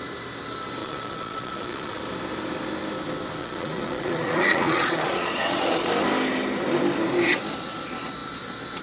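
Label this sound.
drill press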